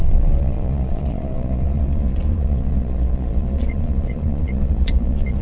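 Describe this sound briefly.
Car interior while driving: a steady low rumble of engine and road, with scattered light rattles and knocks.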